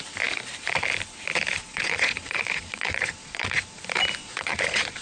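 Fingers pulling loose cat fur out of the teeth of a rubber grooming brush: short rustling scrapes repeating about twice a second.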